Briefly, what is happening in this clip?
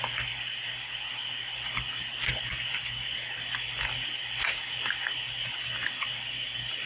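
Computer keyboard being typed on: faint, irregularly spaced keystroke clicks.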